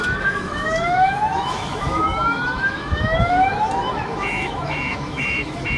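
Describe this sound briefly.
Car alarm sounding, set off by a man smashing up parked cars.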